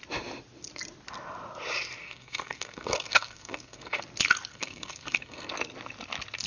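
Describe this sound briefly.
Close-miked chewing and biting of cheesy shepherd's pie: soft mashed potato, ground beef and melted cheese, with wet mouth smacks and some crunch from the crisped cheese crust. The sounds come as a continuous, irregular stream of clicks and squelches.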